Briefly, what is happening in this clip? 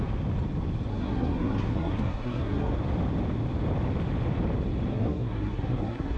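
Motorbike engine running steadily while riding along.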